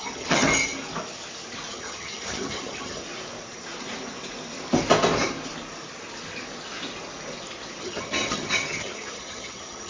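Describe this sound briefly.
Basmati rice being washed in a glass bowl: water sloshing as the rice is stirred with a metal fork, with a few sharp clinks of the fork against the glass.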